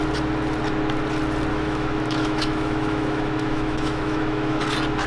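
Metal spatula scooping and spreading whipped cream on a waffle, with a few short scrapes against the cream tub, two near the middle and two near the end, over a steady background hum.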